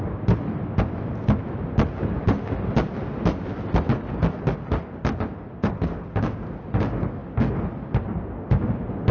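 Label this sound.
explosion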